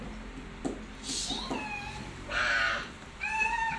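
Young children's high-pitched squeals and breathy giggles as they play, with two drawn-out squealing cries, one in the middle and one near the end.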